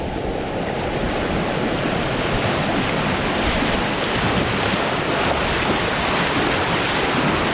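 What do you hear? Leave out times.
Whitewater river rushing past a kayak, a steady loud wash of water noise with wind buffeting the microphone.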